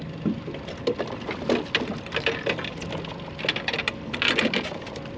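Fishing reel being cranked in quick bursts of rapid mechanical clicking as the angler winds against a hooked thresher shark, over a faint steady hum.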